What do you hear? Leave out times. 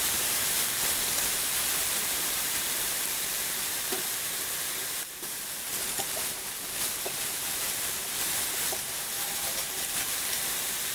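Butter sizzling and foaming in a cast-iron pot.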